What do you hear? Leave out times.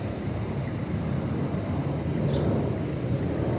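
Wind rumbling on the microphone outdoors.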